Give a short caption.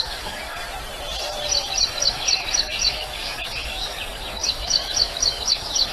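High-pitched chirping trills over a steady outdoor background.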